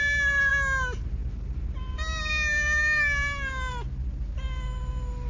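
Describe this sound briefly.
A cream-coloured cat meowing over and over.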